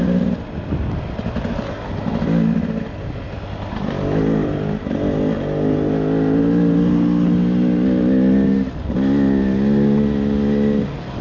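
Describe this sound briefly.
2022 Beta RR 300 Racing's single-cylinder two-stroke engine under way, the throttle opened and closed over and over so the pitch climbs and drops in repeated sweeps, with some stretches held steady.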